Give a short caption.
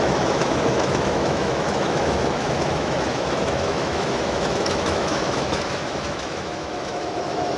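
O scale model trains rolling on three-rail track, a steady sound of wheels and motors.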